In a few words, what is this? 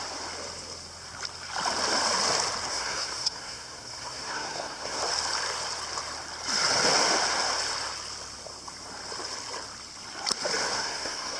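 waves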